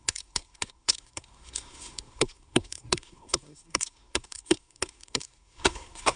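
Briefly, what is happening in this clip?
Knife blade working at the rusted lid of a German WWII gas mask canister: a rapid, irregular run of sharp clicks and cracks as the corroded sheet metal is cut and pried open.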